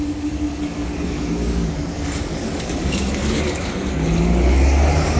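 A car driving over the level crossing, its engine and tyres loudest about four to five seconds in. A steady low hum fades out over the first couple of seconds.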